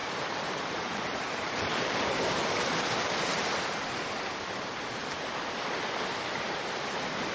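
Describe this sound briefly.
Atlantic Ocean surf breaking on a sandy beach.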